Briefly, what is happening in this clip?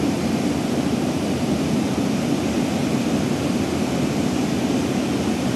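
Steady rush of river water pouring over a weir, an unbroken noise strongest in the low-middle range.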